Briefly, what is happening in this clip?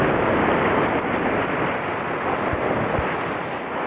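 Sea surf washing and breaking against a rocky shoreline: a steady rushing noise that swells and eases. A few sharp clicks stand out over it.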